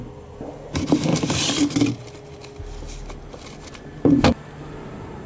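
Plastic roadside mailbox lid knocking open, a rustle of paper as letters are pulled out, then the lid knocking shut about four seconds in.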